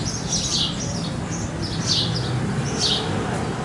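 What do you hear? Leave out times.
Birds chirping.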